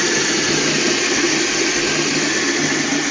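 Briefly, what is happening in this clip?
A steady whir from many fidget spinners spinning at once on a tabletop. It gets slowly quieter as they lose speed.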